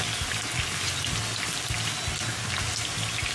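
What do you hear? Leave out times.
Pepper-marinated chicken pieces shallow-frying in hot coconut oil in a pan: a steady sizzle with scattered crackles and pops of spitting oil.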